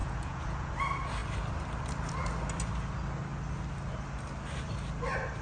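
Rottweiler giving a few short vocal sounds while tugging on a rope toy, one about half a second in and a cluster near the end, over a steady low rumble.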